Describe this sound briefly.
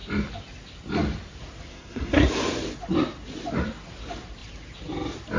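Pig grunting.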